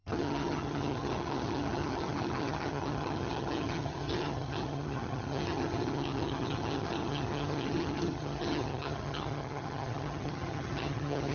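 Cleaver chopping a roast duck on a thick wooden chopping block: a dozen or so sharp, irregular chops over a steady background rumble.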